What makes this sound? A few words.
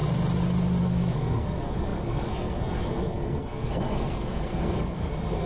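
bus engine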